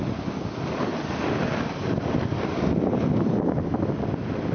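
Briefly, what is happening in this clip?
Wind buffeting the microphone of a camera carried downhill, mixed with the rough hiss and scrape of the filmer sliding over packed snow on the slope.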